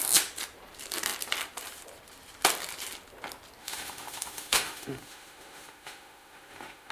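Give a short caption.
Cardboard box and plastic cartridge packaging being handled: scraping and rustling with a few sharp clicks and knocks.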